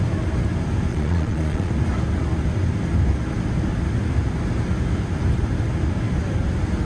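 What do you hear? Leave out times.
Steady low rumble inside a Boeing 787-9's cabin while it taxis: the engines at idle thrust and the wheels rolling over taxiway concrete, with a faint steady hum.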